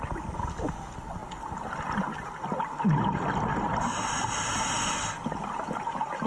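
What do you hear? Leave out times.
Water gurgling and hissing in a slow repeating cycle.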